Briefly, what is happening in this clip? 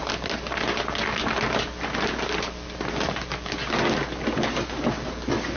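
Plastic bag crinkling and rustling on and off as a jersey is folded back into it, with scattered light clicks and taps of handling.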